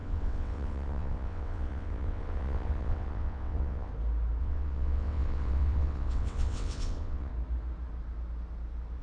arched corridor, Koroška cesta, Maribor - two swallows